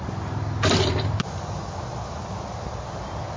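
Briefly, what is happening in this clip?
A steady low hum.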